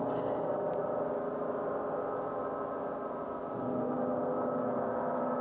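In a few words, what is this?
gong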